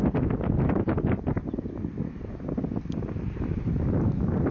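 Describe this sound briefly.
Wind buffeting the microphone.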